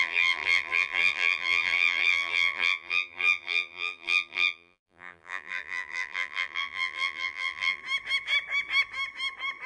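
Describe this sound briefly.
Peregrine falcon calling.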